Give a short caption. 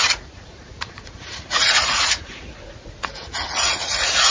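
Billhook blade scraped across a flat sharpening plate to hone its bevelled edge: about six separate rasping strokes with pauses between them.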